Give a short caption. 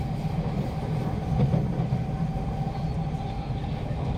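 Passenger-cab interior of a Kawasaki–CRRC Sifang C151A metro train running at speed.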